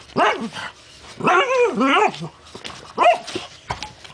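Pug barking at a hat it is afraid of: a short bark, then a longer wavering bark-growl, then another short bark, with a short noisy burst near the end.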